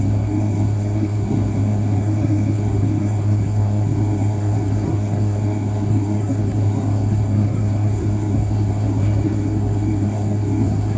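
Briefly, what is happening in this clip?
Pratt & Whitney JT8D turbofans of a McDonnell Douglas MD-88 idling, heard inside the rear cabin: a steady low drone with a thin, even high whine over it.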